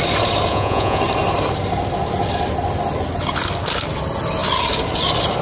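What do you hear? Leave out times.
Radio-controlled scale rock crawlers' electric motors and geared drivetrains whining and changing pitch as they crawl up a granite slab, with a few sharp clicks and knocks of tyres and chassis on the rock. A steady high-pitched drone runs underneath.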